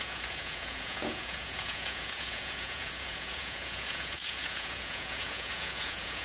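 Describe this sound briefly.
Chef's knife knocking on a wooden cutting board as garlic cloves are crushed and chopped.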